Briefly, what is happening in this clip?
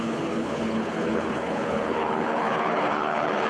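A formation of North American SNJ/T-6 Texan trainers flying past, their nine-cylinder Pratt & Whitney R-1340 radial engines droning together.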